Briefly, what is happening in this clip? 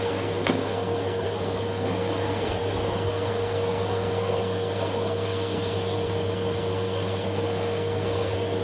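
Numatic Hetty cylinder vacuum cleaner running steadily with a constant hum.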